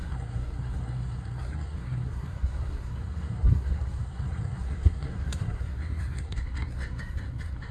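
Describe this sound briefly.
Car driving on a backroad: steady low road and engine rumble.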